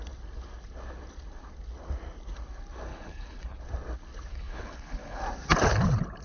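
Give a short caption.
Ocean water sloshing and lapping close to the microphone, over a low wind rumble.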